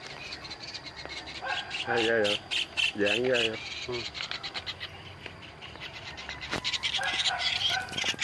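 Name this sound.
kingfisher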